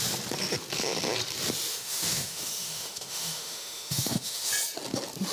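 Packaging rustling, crackling and scraping as the parts of a stand mixer are pulled from their box, with a few short squeaks near the end.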